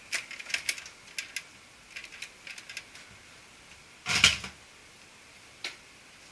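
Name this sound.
copier door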